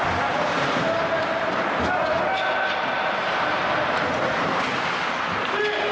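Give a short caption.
Ice hockey play in an indoor rink: skates scraping the ice, sticks and puck clacking, and players shouting to each other, with a steady echoing hall sound under it.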